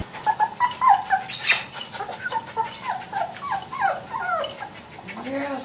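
A puppy whimpering: a quick run of short, high whines, each falling in pitch, a dozen or more over several seconds, with a brief sharp noise about one and a half seconds in.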